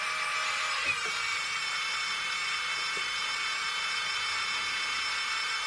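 Scale model Volvo L220E wheel loader's small electric-driven hydraulic pump whining steadily while the lift arms lower the bucket, with a slight change in the whine about half a second in.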